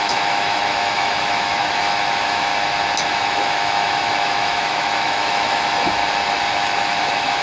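Steady background hum and hiss of the recording room, fan-like, with a steady tone running through it. Two faint mouse clicks come through it, one just after the start and one about three seconds in.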